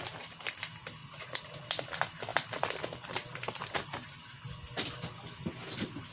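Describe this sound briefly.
Plastic soft-bait packs crinkling and rustling as they are handled, with irregular small clicks and taps.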